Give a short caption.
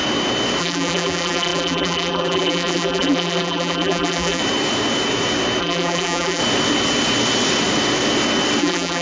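Shop Sabre 4896 CNC router cutting a melamine-faced sheet: the loud, steady rush of the spindle and router bit with its dust extraction, under one steady high whine.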